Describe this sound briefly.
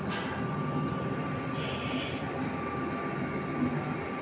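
Electric dough-ball rolling machine running continuously: a dense mechanical rumble with a steady whine, and a few faint clicks.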